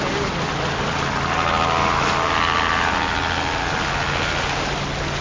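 Water rushing and splashing along the hull of a C&C 39 sailboat sailing heeled, mixed with wind buffeting the microphone: a steady, loud rushing hiss.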